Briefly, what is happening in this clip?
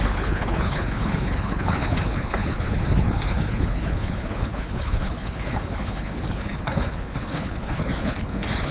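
A train running on its track.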